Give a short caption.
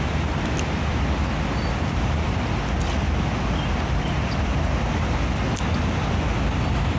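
Steady traffic noise: a constant low rumble with hiss, with a few faint clicks.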